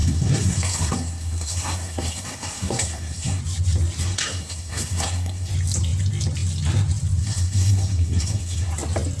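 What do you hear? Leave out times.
Raw chicken pieces in marinade being mixed by gloved hands in a stainless steel bowl: wet squelching and handling, with scattered clicks and knocks of the pieces against the metal bowl.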